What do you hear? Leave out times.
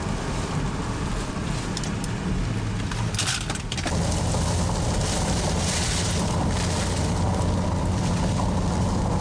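Strong storm wind buffeting the microphone as a loud, steady low rumble, mixed with rain and a vehicle's engine and road noise.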